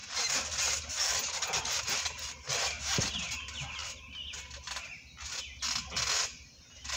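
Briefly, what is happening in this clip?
Scuffling on a trampoline mat: bodies thumping, sliding and rustling on the fabric in uneven bursts with short pauses.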